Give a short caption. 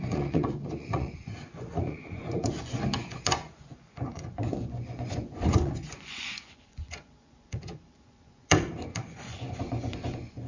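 Small screw being driven by hand with a screwdriver into the plywood servo mount, a faint irregular scraping and creaking with light clicks and hand-handling noise.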